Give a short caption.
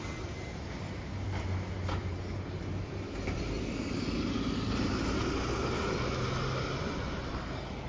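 City transit bus engines on a downtown street.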